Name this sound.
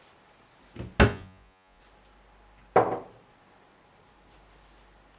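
cupboard door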